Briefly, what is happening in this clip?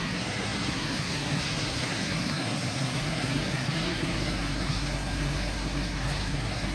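Steady running noise of a dry pet food extrusion production line: the extruder, conveyors and their electric motors running together at an even level.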